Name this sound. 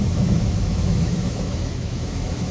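car wash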